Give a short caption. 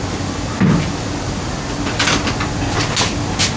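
Scattered light clicks and knocks of kitchen things being handled.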